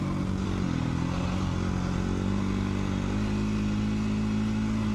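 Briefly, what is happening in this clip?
KTM 350 EXC-F single-cylinder four-stroke dirt bike engine running at speed on a sandy track.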